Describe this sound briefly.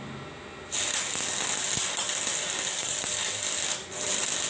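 Stick welding: a few short knocks first.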